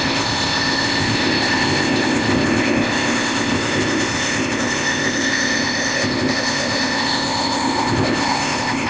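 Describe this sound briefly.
Bandsaw running steadily as a thin plywood board is fed along the fence into the blade in a test cut, which shows whether the blade drifts off the pencil line.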